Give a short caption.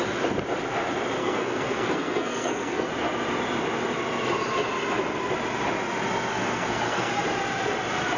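New York City Subway R211A train pulling into a station and braking to a stop, with the rumble and rattle of its wheels on the rails.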